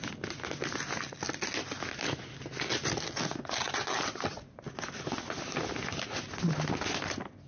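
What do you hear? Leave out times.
A paper mail envelope being torn open and its contents pulled out.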